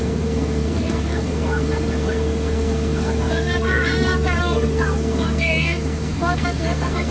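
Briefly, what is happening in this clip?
John Deere crawler excavator's diesel engine running steadily as it works, with a few sharp knocks.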